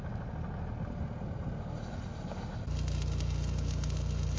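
Uneven low rumbling noise, then about three seconds in, an abrupt change to an engine running steadily, with the dense crackle of a stick-welding arc on a steel pipe fence post.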